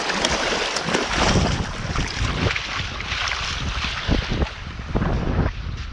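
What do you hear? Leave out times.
Wind buffeting the microphone of a body-worn camera in loud, uneven gusts.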